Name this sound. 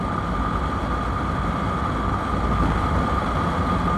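motorcycle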